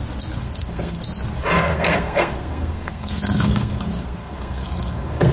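Small bell taped to the spool handle of a winter tip-up, tinkling in short, irregular clusters of high rings as line is pulled off in jerks and the spool turns. The ringing is the tip-up's signal that a fish is still taking line. A little rustle of line and spool comes between the rings.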